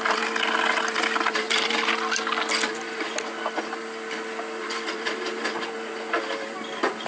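A black drawing stick scratching and tapping across a thick, dried, textured paint surface, with dense small scratches for the first few seconds and scattered clicks after. A steady low hum runs underneath.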